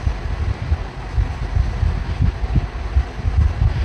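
Low, irregular soft thumps and rumble from handling as hands work a crochet hook through red yarn, with a faint steady hiss behind.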